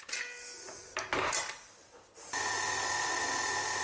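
KitchenAid Artisan tilt-head stand mixer: a few knocks and clatters as the head is lowered onto the bowl. About two and a half seconds in, the motor starts and runs steadily with a hum and a high whine, turning the flex-edge beater through cake batter with hazelnuts.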